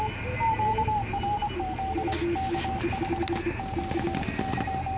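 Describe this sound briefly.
Morse code (CW) tones from a ham radio transceiver, keyed on and off in dits and dahs at two different pitches.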